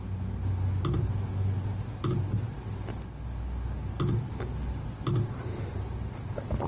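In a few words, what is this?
computer mouse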